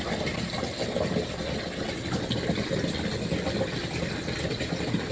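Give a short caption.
Bathwater splashing and sloshing as a hand rubs and scrubs a dog's soaked legs in a tub of soapy water, with a steady wash of water noise throughout.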